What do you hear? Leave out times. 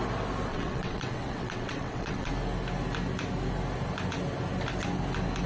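Buttons and directional ring of a Samsung BN59-series smart TV voice remote clicking as they are pressed with the thumb.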